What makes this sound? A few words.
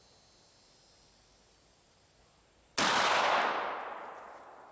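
shotgun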